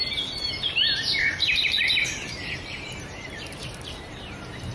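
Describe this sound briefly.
Recorded birdsong laid in as a background track: small birds chirping.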